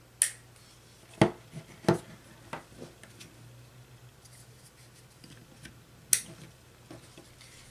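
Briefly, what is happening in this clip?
Sharp plastic clicks and handling taps of RJ45 plugs being pulled from and pushed into the jacks of a handheld network cable tester.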